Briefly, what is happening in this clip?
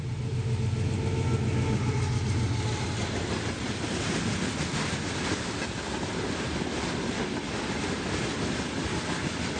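HO-scale model freight train rolling past close by: a steady rattling clatter of the cars' small wheels over the rail joints and turnouts.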